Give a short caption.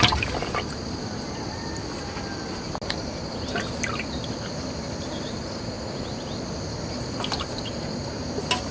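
Potatoes being washed by hand in a pot of water: irregular splashing and sloshing as hands rub the potatoes. A steady high-pitched insect drone continues behind it.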